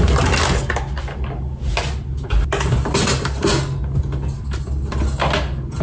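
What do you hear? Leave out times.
Kitchen clean-up noises: scattered knocks and clatter of things handled and set down on a hard countertop.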